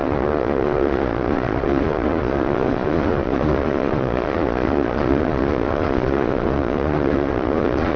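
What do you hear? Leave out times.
Inside a London Underground 2009 Stock train running through a tunnel: a loud, steady rumble of wheels on rail.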